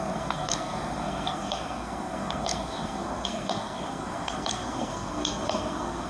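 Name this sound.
quartz clock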